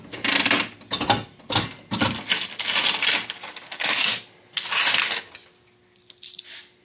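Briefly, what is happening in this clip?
Bally electromechanical three-reel slot machine being played: its mechanism clicks and clatters in three busy stretches as coins go in and the reels run and stop.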